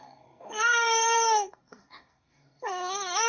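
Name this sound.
baby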